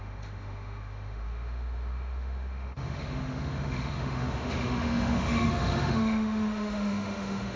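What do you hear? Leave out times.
Metra bilevel commuter train passing close at speed.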